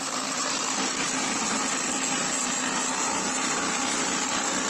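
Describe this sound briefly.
Small engine running steadily, driving a belt-driven grass and banana-stem chopper as a banana stem is fed in and shredded.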